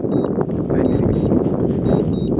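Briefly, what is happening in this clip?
A steady, loud rush of wind on the microphone, mixed with the propeller noise of a DJI Phantom 4 Pro drone flying back toward the pilot on return-to-home.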